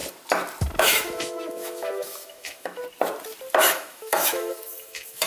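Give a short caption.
Kitchen knife chopping cooked conch meat on a wooden cutting board.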